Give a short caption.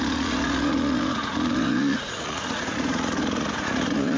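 FPV quadcopter motors and propellers buzzing steadily. The pitch drops and climbs back several times as the throttle changes.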